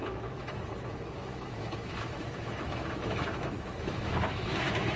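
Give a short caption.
Thunderbird limited express electric train running, heard from inside a passenger car: a steady rumble and rush with frequent short clatters from the wheels over the rail joints, sped up to five and a half times normal speed.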